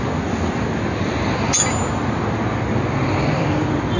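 A single sharp metallic clink of a steel tool against the car's wheel hub or brake drum, about two seconds in, over a steady background hum of outdoor traffic.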